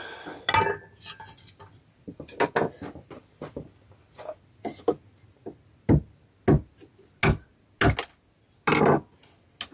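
Freshly added firewood crackling and popping inside a small wood-burning stove: irregular sharp pops every half second to a second, after a short rustle at the start.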